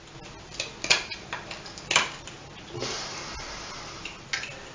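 Small screwdriver scraping and clicking against a corroded metal soda siphon head, chipping at the encrustation: a handful of short, irregular scrapes and taps about a second apart.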